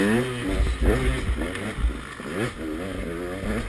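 KTM 200 XC-W's two-stroke single-cylinder engine revving up and down again and again as the throttle is worked over rough dirt, about five rises in pitch, with a heavy low rumble on the microphone underneath.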